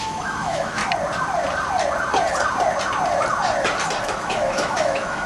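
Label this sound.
siren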